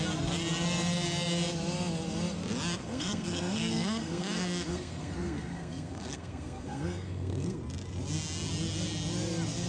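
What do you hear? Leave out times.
Small mini-motocross dirt bike engines (50cc and 65cc class) running and revving, pitch rising and falling as the riders work the throttle.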